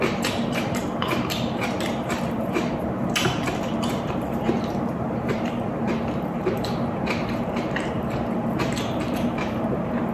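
A person chewing and biting food with many short, wet mouth clicks and smacks, over a faint steady low hum.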